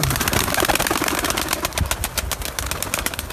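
A flock of pigeons pecking and moving about on soil, with wing flaps: a quick, continuous run of small clicks and taps over a low rumble.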